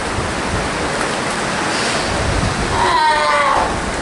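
Ten-day-old Steller sea lion pup calling once near the end, a single call about a second long that falls in pitch.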